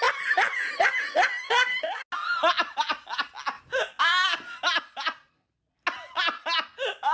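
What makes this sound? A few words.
laughter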